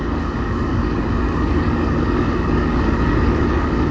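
Steady, loud low rumble, like a vehicle running.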